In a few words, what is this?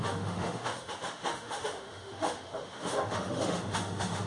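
hum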